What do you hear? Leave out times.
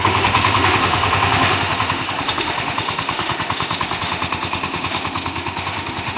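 Power tiller's single-cylinder diesel engine running with a fast, even chugging.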